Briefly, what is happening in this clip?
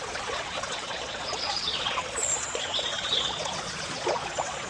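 A shallow stream trickling and splashing over rocks, a steady rush of water, with small birds chirping and trilling now and then above it.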